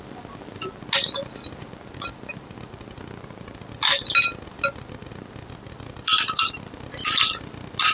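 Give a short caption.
Metal spoon clinking against glass bowls while scooping a soft, jelly-like dessert. There are a few separate clinks.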